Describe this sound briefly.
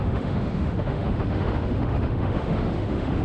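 Steady, loud wind buffeting the microphone of a rider on a moving motorcycle.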